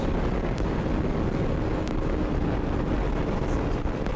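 Motorcycle engine running under heavy wind rush on the rider's microphone, with a faint steady engine note in the middle.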